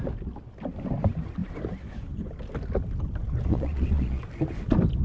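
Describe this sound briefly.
Small waves slapping and splashing against the hull of a drifting jet ski, with wind buffeting the microphone in uneven gusts.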